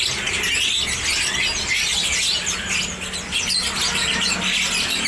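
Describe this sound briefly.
Many caged songbirds chirping, twittering and calling at once in a crowded chorus, with a faint low hum underneath for stretches.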